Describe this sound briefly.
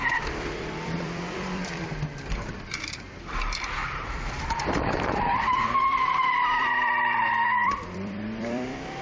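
Car tyres squealing in drifts.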